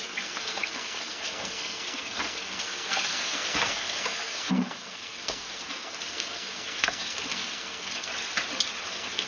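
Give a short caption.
Water pouring steadily from a pipe into a plastic basin, with small splashes and knocks as hands work in the water.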